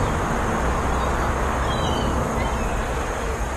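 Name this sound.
outdoor ambience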